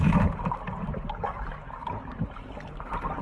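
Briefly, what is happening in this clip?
Muffled gurgling and knocking of water, heard through a microphone held under water, with a heavy low rumble.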